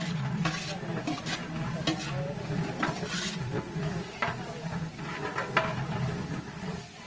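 A long-handled metal ladle scraping and knocking irregularly against a large aluminium cooking pot as onions and green chillies are stirred in hot oil, with the ingredients sizzling as they fry.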